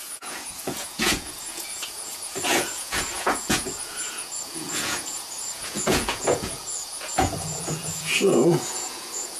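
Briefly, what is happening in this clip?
Scattered clicks and knocks of a muzzleloading rifle and gear being handled on a wooden shooting bench, with a brief murmur of voice now and then. Behind them runs steady, high-pitched, rhythmic chirping of crickets.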